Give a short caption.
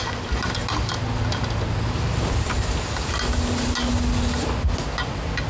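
Scattered light clicks and clinks over a low rumble.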